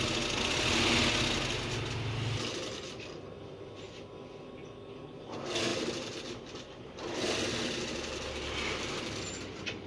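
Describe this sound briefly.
Industrial mattress tape-edge sewing machine stitching binding tape onto a mattress edge, running in bursts.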